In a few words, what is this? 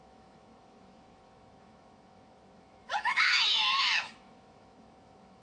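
girl's shout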